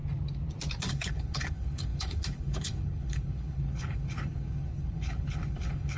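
Typing on a computer keyboard: a quick run of key clicks, then softer, more spaced keystrokes, over a steady low hum.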